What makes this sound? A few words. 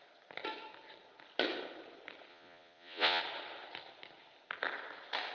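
badminton racket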